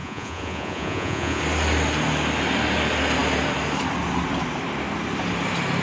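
A motor vehicle's engine running: a steady low hum that swells about a half to one and a half seconds in and then holds.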